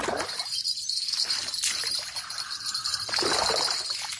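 A hooked fish thrashing and splashing at the water's surface near the shore, in two bursts: one at the start and a larger one about three and a half seconds in.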